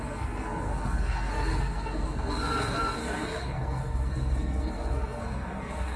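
Diesel truck engine idling: a steady low rumble.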